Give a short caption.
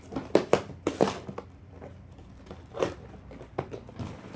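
Cardboard Lego set box being handled and opened: a string of sharp knocks and taps, with short tearing and crinkling of the cardboard.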